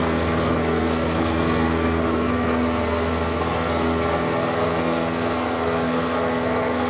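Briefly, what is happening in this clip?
Piper PA-28-181 Archer's four-cylinder Lycoming O-360 engine and propeller heard from inside the cockpit.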